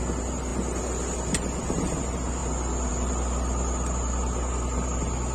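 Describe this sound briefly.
A fishing boat's engine running steadily under way, a constant low hum, with water rushing past the hull.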